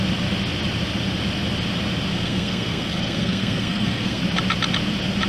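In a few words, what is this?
cat eating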